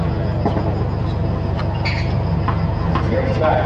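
Outdoor tennis court ambience: a steady low hum with faint voices and a few faint knocks.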